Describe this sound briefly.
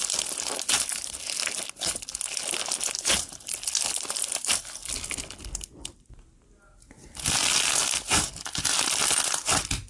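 Clear slime packed with small colourful beads being squeezed and pressed by hand, giving a dense, continuous crackling and popping.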